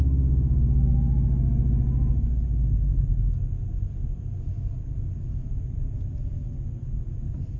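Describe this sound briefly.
Straight-piped 2013 Subaru WRX's turbocharged 2.5-litre flat-four exhaust, heard from inside the cabin, running low and deep while the car backs out and pulls away.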